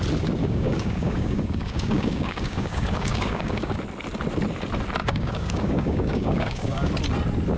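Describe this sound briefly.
Mountain bike descending a loose rocky trail: wind buffeting the camera microphone over tyres rolling on stones, with frequent scattered clicks and rattles from the bike and the rocks.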